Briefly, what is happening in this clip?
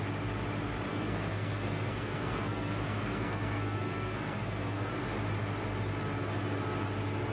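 UTB Universal 650 tractor's four-cylinder diesel engine running steadily under load while pulling a seedbed cultivator, heard from inside the cab.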